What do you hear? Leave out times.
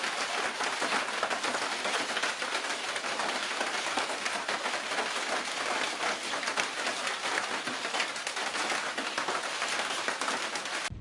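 Hail and heavy rain pelting a tiled roof: a dense, even clatter of countless small impacts.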